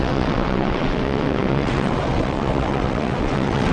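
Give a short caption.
Loud, steady rush of whitewater rapids on the Upper Youghiogheny, heard from a kayak running the rapid.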